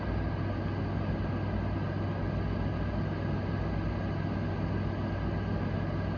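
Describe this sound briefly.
Steady mechanical hum at an even level, with a few sharp clicks scattered through it.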